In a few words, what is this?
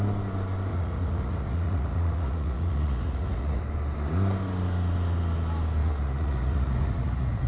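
motorcycle engine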